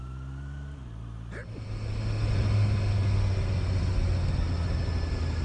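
A Honda E-Clutch motorcycle's inline-four engine idles steadily for about two seconds. It then runs louder as the bike rides away.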